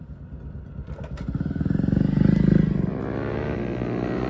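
Superbike engine coming closer, getting louder to a peak about two and a half seconds in, then dropping off as it goes past and away.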